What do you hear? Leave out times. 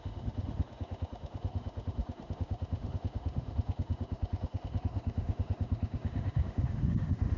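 Small motorcycle engine running while riding, a steady, fast low putter that slowly gets louder.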